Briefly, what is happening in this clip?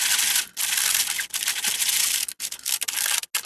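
Wooden craft stick scraping wet epoxy across a flat sheet: two long spreading strokes.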